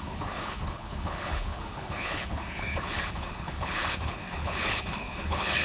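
Steam locomotive chuffing at a slow, steady beat, a little under one exhaust hiss a second, over a low rumble as the train gets under way. The chuffs grow somewhat louder toward the end.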